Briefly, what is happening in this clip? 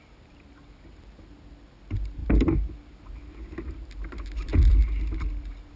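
A freshly landed wahoo being handled on a plastic fishing kayak.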